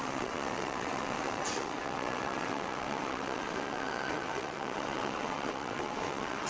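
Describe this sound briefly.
Steady hum and hiss of a JR series 373 electric train standing at a station.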